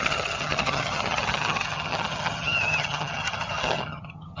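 Battery-powered toy car's small electric motor and plastic gears whirring as it drives over rough asphalt, with the wheels rolling on the grit. The sound cuts off abruptly about four seconds in.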